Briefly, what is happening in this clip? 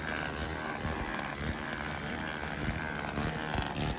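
Motor vehicle engines running without a break, traffic noise with motorcycles likely among it.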